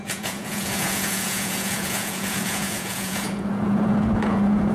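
Electric arc welder crackling and hissing steadily while a weld bead is laid on steel, cutting off about three and a half seconds in. A few sharp clicks follow.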